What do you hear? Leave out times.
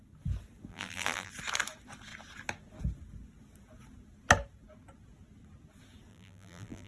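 Handling noise from a gloved hand working the range selector knob of a CD V-715 survey meter: bunches of soft rustling and crinkling.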